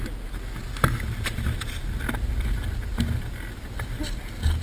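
Footsteps crunching in snow at an irregular pace, with a low steady rumble underneath.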